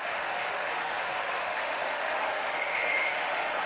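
Crowd applauding, a steady dense clapping that fades in at the very start, with a brief high call rising out of it about three seconds in.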